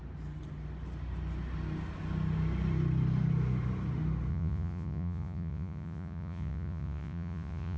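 A motor vehicle's engine running, with a steady low drone that grows louder about one and a half to two and a half seconds in and then eases back to a steady level.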